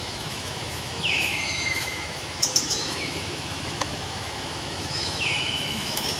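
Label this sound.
bird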